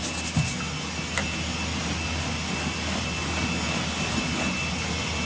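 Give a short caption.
Brush scrubbing foamed white leather seat upholstery in quick rhythmic strokes.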